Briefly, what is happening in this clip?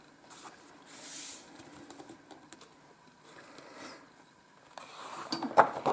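Pages of a spiral-bound colouring book being turned by hand: paper rustling and swishing, with a few sharp taps and clicks as the page is handled.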